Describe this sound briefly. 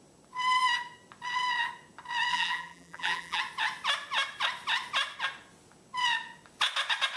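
A homemade slate-over-turtle-shell pot turkey call played with a peg striker, imitating a turkey.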